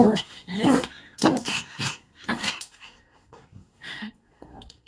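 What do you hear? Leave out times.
Pomeranian growling in bursts, with a few short barks, while playing with a ball and tugging at it in a person's hand.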